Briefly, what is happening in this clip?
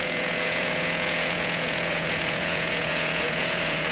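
Ski race boat's engine running flat out at high speed, a steady engine note over the rush of the wake and spray.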